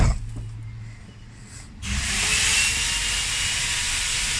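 Steady background hiss that starts abruptly about two seconds in, with a faint wavering hum beneath it. The first part is nearly quiet.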